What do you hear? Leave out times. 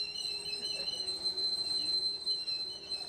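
Steel wheels of passenger train coaches squealing on the rails as the train rolls past at close range.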